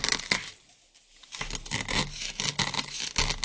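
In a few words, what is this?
velcro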